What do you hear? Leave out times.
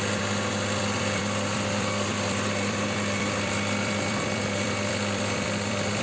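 New Holland 3630 Super Plus tractor's three-cylinder diesel engine running steadily at a constant throttle while the tractor drives on a road, heard from the driver's seat.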